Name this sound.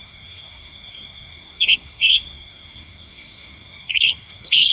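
leafbird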